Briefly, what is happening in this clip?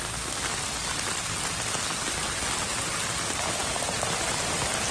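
Heavy rain falling steadily on a flooded road.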